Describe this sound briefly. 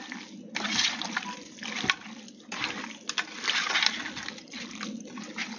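Hands kneading and squeezing raw duck pieces in a metal bowl to rub in a spice marinade, making irregular wet mixing sounds in uneven surges.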